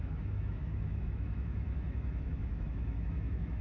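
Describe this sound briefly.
Scania DC9 five-cylinder diesel engine of a Scania K320IB coach running steadily.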